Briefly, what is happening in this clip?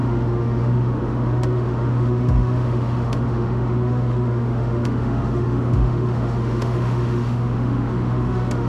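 Commercial stand-on lawn mower's engine running steadily at working speed while it cuts grass, a constant low hum with no change in pitch.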